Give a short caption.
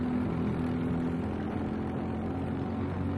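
Onboard sound of a Briggs & Stratton LO206 kart's single-cylinder four-stroke engine running hard at racing speed.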